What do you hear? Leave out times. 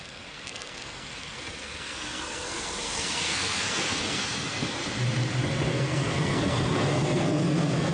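A tram approaching and passing.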